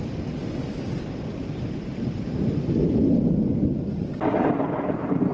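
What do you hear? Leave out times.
Rolling thunder: a long low rumble that swells and fades.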